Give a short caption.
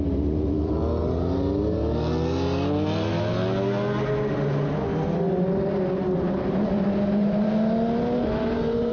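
Sportbike engine heard from the rider's seat over wind rush.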